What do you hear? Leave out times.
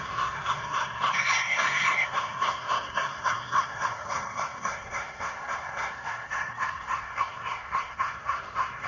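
Model railway train running on the layout's track.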